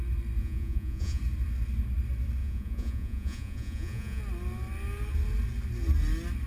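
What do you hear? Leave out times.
Several motorcycles riding in a group, heard from one of the moving bikes: a steady, heavy low rumble.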